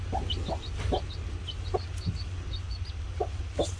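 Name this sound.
hen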